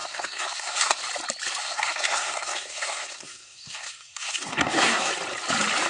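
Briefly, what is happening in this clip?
Water trickling from a bamboo pipe into a plastic basin.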